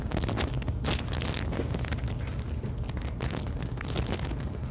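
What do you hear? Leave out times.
Scattered light clicks and taps over a steady low hum.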